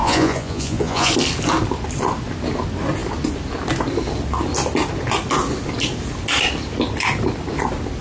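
Crisp toasted bread being bitten and chewed, in short irregular crunches.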